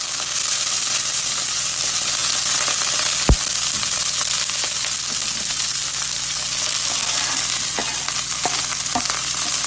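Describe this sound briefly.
Chopped butterbur buds (fukinoto) frying in hot olive oil in a wok: a steady sizzling hiss that eases slightly over the stretch. A few small knocks sound through it.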